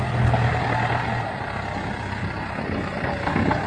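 Farm loader tractor's diesel engine running as it works the front-end loader bucket over the ground. Its low drone drops off about one and a half seconds in.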